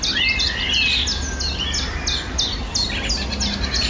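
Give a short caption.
Many small birds chirping and twittering in dense, rapid, overlapping high chirps.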